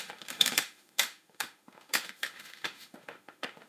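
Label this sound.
plastic toys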